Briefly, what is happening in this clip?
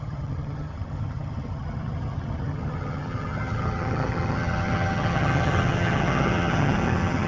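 A motor engine humming steadily.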